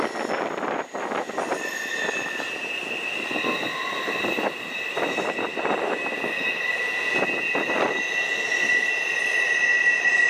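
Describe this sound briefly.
Double-stack intermodal freight cars rolling across a steel bridge, their wheels squealing in several long, steady high tones.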